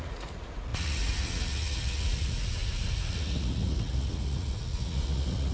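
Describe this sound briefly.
Steady rush of wind over the microphone, with a deep rumble and no voices, as of a camera carried on a moving bicycle.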